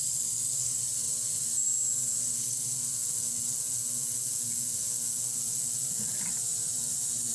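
Crest ultrasonic cleaner running a rinse cycle: a steady electrical buzz under a high, even hiss as the transducers cavitate the distilled water in the glass beakers set in its tank.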